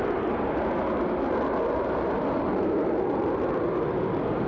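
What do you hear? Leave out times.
Eurofighter Typhoon's twin Eurojet EJ200 turbofans at takeoff power: a loud, steady jet roar as it rolls and climbs away.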